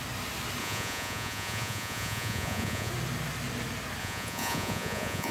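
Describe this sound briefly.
Slotted steel spatula stirring and tossing rice in a metal kadai, over a steady frying sizzle.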